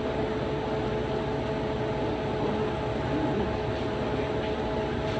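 Loud kitchen appliance motor running with a steady whirring hum, a few steady tones in it. A few faint ticks come near the end.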